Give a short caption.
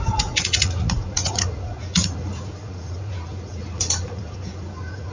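Computer keyboard keys clicking as a terminal command is typed.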